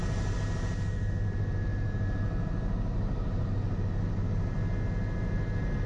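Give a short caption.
Helicopter in flight heard from inside the cabin.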